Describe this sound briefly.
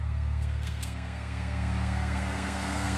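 A car drives past.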